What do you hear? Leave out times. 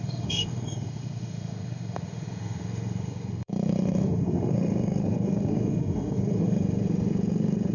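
Motorcycle engines running at a steady cruising pace, a continuous drone with road noise.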